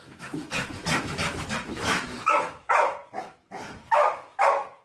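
Excited dog: jumbled scuffling and movement noise, then sharp barks about twice a second through the second half.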